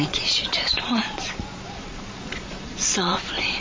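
A woman speaking in a soft, breathy whisper: two short phrases with a pause of about a second and a half between them.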